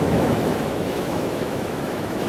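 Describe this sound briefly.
Ocean surf: waves breaking and washing in.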